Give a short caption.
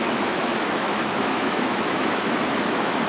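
River water rushing steadily over rocks in a shallow riffle.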